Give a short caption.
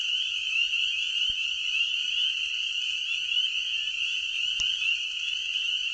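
Full chorus of spring peepers: many frogs calling at once in a steady, high-pitched wall of overlapping peeps. A few faint clicks are heard here and there.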